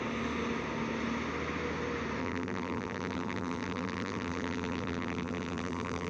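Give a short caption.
Tata Hitachi 200 hydraulic excavator's diesel engine running at a steady pitch.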